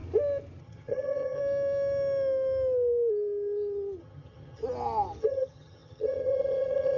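Puter pelung dove (Barbary dove, Streptopelia risoria) calling. A short note is followed by a long, drawn-out held note that steps down in pitch near its end. About four and a half seconds in comes a quick rolling burst of gliding notes, then a second long held note.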